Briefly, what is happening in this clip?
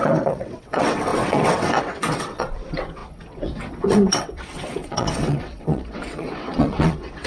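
Mealtime table noises: scattered clicks and clinks at the table.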